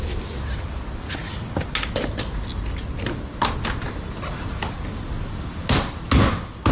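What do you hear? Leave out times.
Glazing beads being knocked into a uPVC door frame with a mallet to secure a new glass unit.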